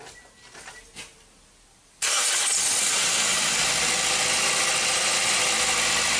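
After a few faint clicks, a Toyota Corolla's 1NZ 1.5-litre four-cylinder engine catches abruptly about two seconds in and keeps running steadily. It is the first start after a crank-no-start caused by wash water getting down into the spark plug wells.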